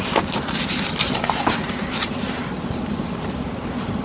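Pages of a thick cardboard picture book being turned and handled: a few light taps and rustles, most in the first two seconds, then one more near the end, over a faint steady hum.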